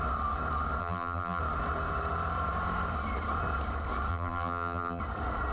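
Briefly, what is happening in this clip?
Wingless sprint car engines running hard in a race, a loud steady rumble with a tone that wavers up and down in pitch as the throttle is worked.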